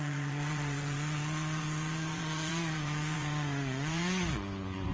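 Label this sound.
chainsaw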